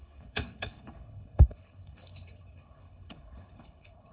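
Scattered clicks and knocks of cookware and kitchen things being handled, with one loud, dull thump about one and a half seconds in.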